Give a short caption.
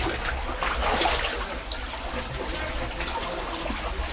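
Water dripping and trickling from a cave roof into a pool, with splashing and sloshing close to the microphone.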